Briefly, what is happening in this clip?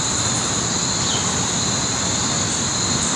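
Crickets trilling steadily at a high pitch, two trills overlapping, over a faint background hiss.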